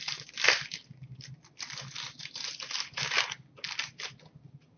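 A Panini Certified hockey card pack being torn open, its wrapper crinkling and tearing in a quick run of crackles that stops about four seconds in.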